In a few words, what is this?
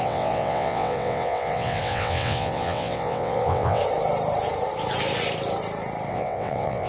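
water tap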